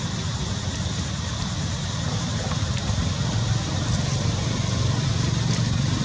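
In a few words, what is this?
plastic bag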